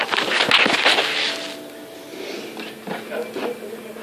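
Handling noise from a plastic storage bin being shuffled over carpet: a quick run of clicks, knocks and scrapes in the first second or so, then faint rustling.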